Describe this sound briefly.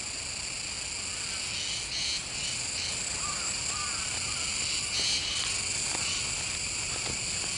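Steady, high-pitched insect chorus of several layered tones, of crickets and cicadas, with faint short chirps now and then.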